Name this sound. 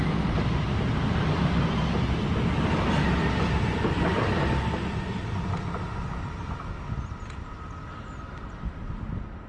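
train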